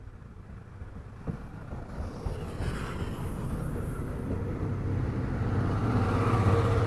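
Chichibu Railway's C58 363 steam locomotive and its train pulling in and passing close by, growing louder to a peak about six to seven seconds in as the tender and first coach go past. A high hiss comes in about three seconds in, as the locomotive passes.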